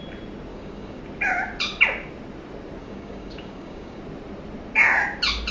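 Green parakeet calling: a short run of three harsh calls about a second in, and a louder run near the end, each call sliding down in pitch.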